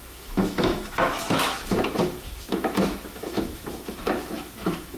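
Irregular clicks, knocks and light rattles of hands working the front handguard and battery compartment of an airsoft light machine gun.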